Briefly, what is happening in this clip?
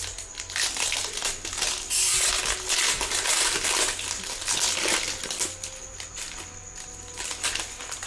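Foil trading-card pack wrapper crinkling as it is handled and torn open by hand.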